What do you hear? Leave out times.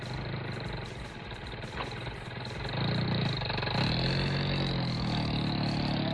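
Vehicle engine running and revving, its pitch swelling up and down.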